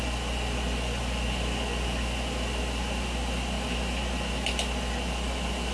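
Steady low electrical hum and fan hiss from a computer setup picked up by the microphone, with two quick clicks near the end.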